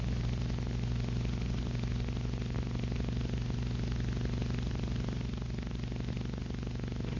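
Steady hiss and a low, even hum from a worn old film soundtrack, with faint crackle; no other sound stands out.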